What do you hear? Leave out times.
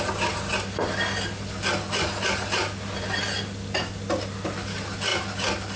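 Wire balloon whisk stirring dry flour, baking powder and cocoa powder in a glass bowl: a continuous scratchy rubbing, with frequent light ticks of the wires against the glass, over a steady low hum.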